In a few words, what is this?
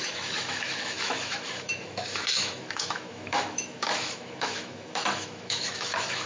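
spoon stirring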